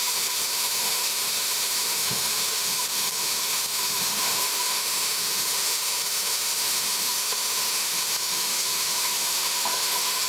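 Chopped onions, celery and garlic sizzling steadily as they sweat in a hot stainless-steel stockpot. A wooden spatula stirs them at the start and again near the end, with a few light scrapes.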